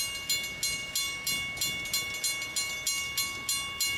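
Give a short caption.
Freight cars of a passing freight train rolling by on the rails.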